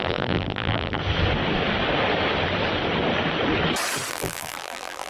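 A man plunges into the water off a boat with a splash, followed by steady rushing water and wind noise. About three and a half seconds in, the sound cuts abruptly to a quieter scene of a small boat on the water with a few light knocks.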